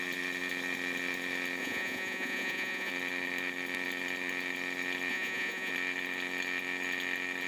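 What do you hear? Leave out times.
Electric vacuum pump running steadily, drawing the air out of a bell jar; its steady note grows gradually louder.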